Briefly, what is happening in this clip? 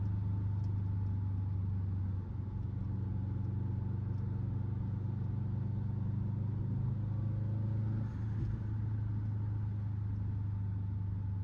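Big-turbo Subaru WRX's turbocharged flat-four engine running steadily at low revs while driving.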